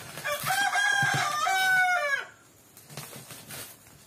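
A rooster crowing once, a call of about two seconds that rises, holds and falls away at the end. Soft crackles of bubble wrap being cut with a knife come before and after it.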